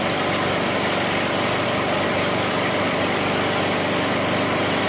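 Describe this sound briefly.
Motorboat engine running at speed while towing, over the rush of churning wake water.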